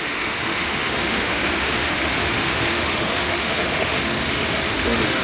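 Steady hiss of traffic on a rain-soaked street, with car tyres running through standing water.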